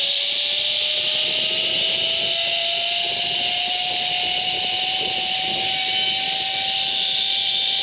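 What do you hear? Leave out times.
Zip-line trolley pulleys running along the steel cable at speed.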